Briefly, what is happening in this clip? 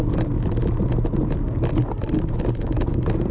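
Mountain bike riding over a rocky singletrack: a loud, steady rumble of wind on the action camera's microphone, with the clatter of tyres and frame over loose stones.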